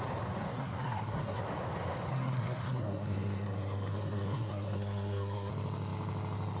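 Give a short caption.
Scania R580's V8 diesel running under way through an open, unsilenced exhaust pipe, with tyre and road noise.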